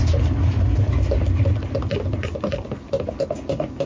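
Wire whisk beating a batter in a plastic bowl, its tines making rapid, irregular light clicks against the bowl, faint. A low rumble underneath fades out about halfway.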